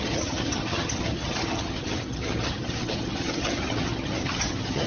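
Gloved hands tossing a wet radish and beef salad in a stainless steel bowl: a steady wet rustling with small clicks and crinkles of the plastic gloves, over a low steady hum.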